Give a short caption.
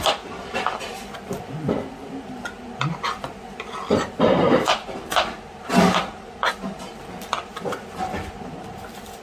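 Kitchen knife cutting onions on a cutting board: sharp, irregular knocks of the blade on the board, with some scraping and clatter in between.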